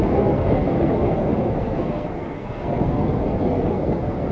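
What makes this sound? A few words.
wind noise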